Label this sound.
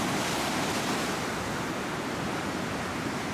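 ocean waves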